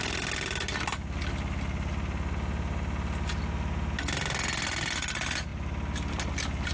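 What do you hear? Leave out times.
Hydraulic rock breaker on a Yanmar YB1200 mini excavator hammering into rock in rapid repeated blows, over the machine's running engine.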